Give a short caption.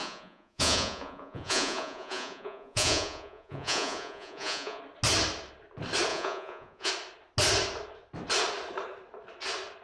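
A 110 kg barbell with weight plates being power cleaned rep after rep without pause.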